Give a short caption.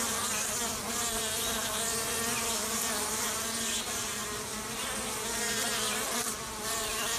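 Honeybees buzzing at a hive entrance.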